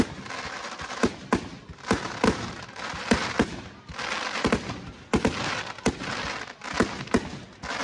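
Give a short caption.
Aerial firework shells bursting in quick, irregular succession.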